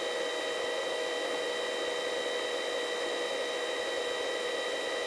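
Helicopter in forward flight, heard through the crew intercom: a steady engine and rotor drone with a constant high whine.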